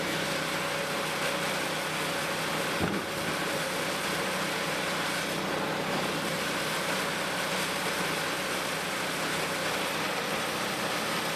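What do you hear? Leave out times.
Wood-Mizer LT10 portable band sawmill running steadily, its small engine driving the band blade through a sweet gum log.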